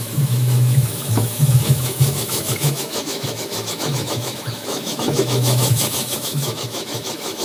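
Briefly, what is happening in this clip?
A cooking pan being scrubbed with a scrubber under a running kitchen tap.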